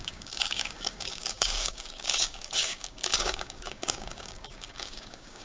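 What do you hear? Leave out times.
A foil-wrapped trading card pack being torn open and crinkled by hand.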